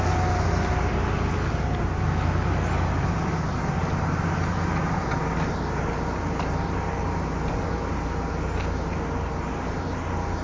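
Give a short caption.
Diesel engine of a small dump truck carrying an excavator, running under load as it climbs a dirt road.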